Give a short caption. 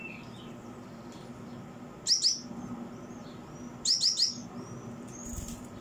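Gouldian finches calling.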